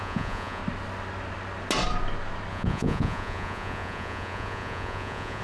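A hammer hits a seal installer once, seating a seal in an NSG370 manual transmission case, with a short metallic ring; about a second later come two or three softer knocks.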